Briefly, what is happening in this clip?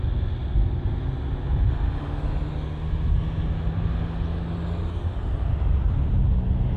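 Jet aircraft engines running as the plane passes: a steady rumble with a faint whine on top.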